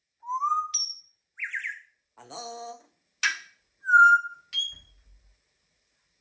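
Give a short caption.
African grey parrot giving a string of short whistles, chirps and sliding calls, some rising and some falling in pitch, with brief pauses between them.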